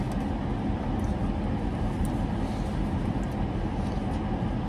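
Steady rumble and hiss inside a parked car's cabin: the engine idling with the air conditioning blowing, with a few faint clicks.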